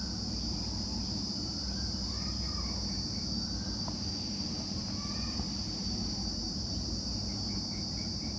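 A steady high-pitched insect drone, with faint short chirps now and then, including a quick run of them near the end.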